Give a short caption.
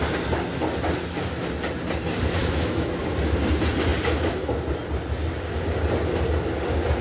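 R211 subway train running through the tunnel, heard from inside the car.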